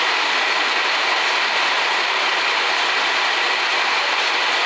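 JR Shikoku 2700 series diesel railcar train running slowly through a curve and pointwork: its engines and wheels make a steady, even noise.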